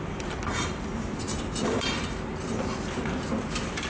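Aluminium extrusion profiles knocking and clinking as they are handled, a series of light metallic knocks and scrapes, the loudest about two seconds in.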